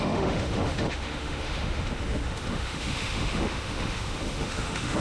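Wind buffeting the microphone of a camera riding on a mountain bike, over the steady rumble of the tyres on a dirt trail, with small knocks and rattles from the bike.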